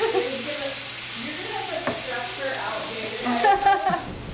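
Ground beef sizzling as it browns in a frying pan over high heat, stirred with a spatula. The frying hiss cuts off shortly before the end.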